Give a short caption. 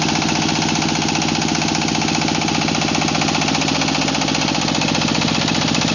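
Single-cylinder diesel engine of a two-wheel tractor running steadily under load, belt-driving a rice milling machine as paddy is fed through it.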